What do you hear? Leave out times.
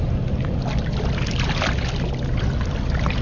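Hands splashing and sloshing in shallow river water among stones, in short irregular splashes over a steady low rumble.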